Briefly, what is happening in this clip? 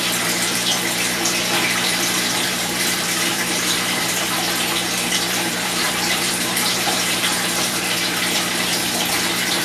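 Heavy rain pouring steadily.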